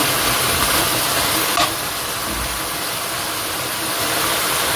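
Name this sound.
frying food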